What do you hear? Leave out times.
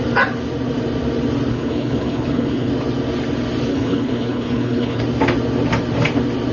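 Scattered light plastic clicks and knocks as Brussels sprouts are tipped into a plastic food processor bowl and the blade shaft is fitted into it, over a steady hum.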